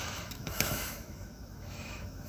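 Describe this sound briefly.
Heavy rain falling.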